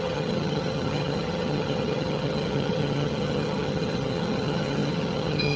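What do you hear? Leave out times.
Philips Airfryer XXL running, a steady fan hum with a whine.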